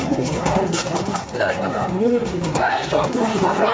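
A man's voice calling out continuously over the match, loud and unbroken.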